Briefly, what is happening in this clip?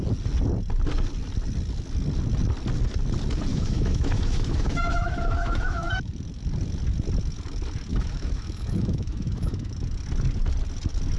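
Mountain bike clattering and rattling over a rocky singletrack: tyres, chain and frame jolting on the stones.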